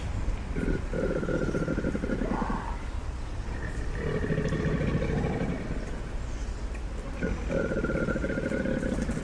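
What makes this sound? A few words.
goose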